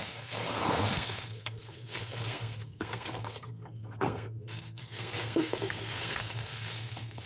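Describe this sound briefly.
Plastic packaging crinkling and rustling as a ring light and its cables are pulled out of a cardboard box and unwrapped.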